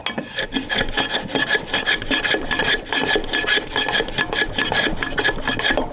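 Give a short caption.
Small block plane shaving wood by hand, in fast runs of short rasping strokes with brief pauses between runs.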